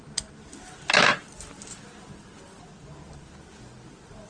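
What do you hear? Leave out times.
Stacked silver bangles clinking against each other on a wrist as the hands move.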